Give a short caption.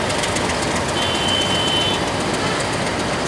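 Diesel locomotive hauling a passenger train slowly round curved track: a steady rumble of engine and wheels.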